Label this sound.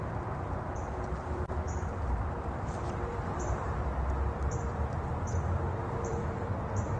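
chirps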